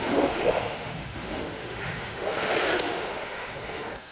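Small waves washing in surges onto a sandy, pebbly beach, with wind rumbling on the microphone. A brief, sharp high hiss comes just before the end.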